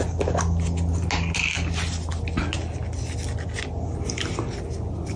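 Screw-top plastic lid being twisted off a small jar of two-part epoxy, with a short scrape of lid threads about a second in, then faint clicks and rubbing as the jar and a wooden mixing stick are handled in nitrile gloves. A low steady hum sits underneath and fades partway through.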